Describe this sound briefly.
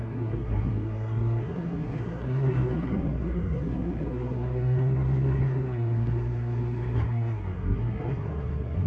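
Diesel engine of farm machinery (telehandler or tractor) running with a low rumble.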